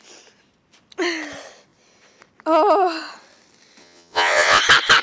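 A person coughing or gasping three short times, the third one voiced. About four seconds in, a loud, rapid run of knocks and rubbing sets in, like a phone being handled against the microphone.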